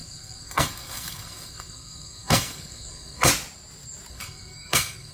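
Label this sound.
knocking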